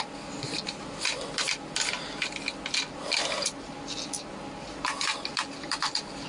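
Light, irregular clicks and ticks of a small screwdriver turning a screw in the plastic casing of a plug-in power meter, with the casing handled in the fingers; a quick run of clicks comes about four and a half to five and a half seconds in.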